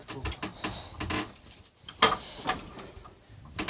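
Car jack being pumped against a dented bumper: irregular metallic clicks and knocks, with one sharp crack about two seconds in.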